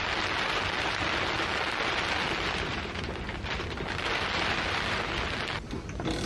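Steady rain falling, an even hiss. Near the end, a few quick clicks from a socket ratchet turning a nut.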